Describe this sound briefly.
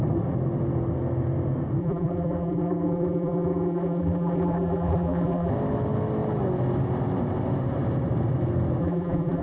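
Supercharged 6.2-litre LT4 V8 of a 2021 Camaro ZL1 1LE under hard track driving, heard from inside the car. Its pitch rises and falls as the car accelerates, shifts and brakes.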